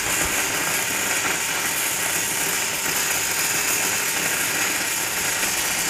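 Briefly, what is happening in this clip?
Shielded metal arc (stick) welding with a 3/32-inch E6010 electrode on DC electrode positive, on mild steel plate with the mill scale left on: a steady, crisp arc crackle and hiss as the bead is run with a whip-and-pause motion.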